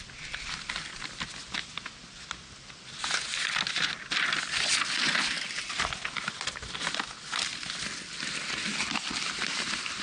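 A paper pamphlet being unfolded and handled, crinkling and rustling in irregular crackles, loudest about a third of the way in while it is opened out.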